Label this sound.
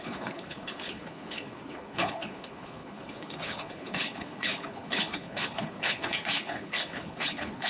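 ratchet wrench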